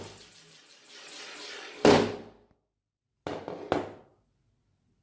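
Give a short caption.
A hammer strikes a spinning metal fidget spinner on a tabletop.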